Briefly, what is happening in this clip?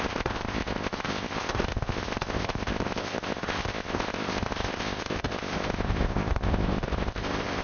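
Steady, loud rushing noise picked up by the RC Mustang's onboard FPV camera in flight, with no distinct motor tone in it.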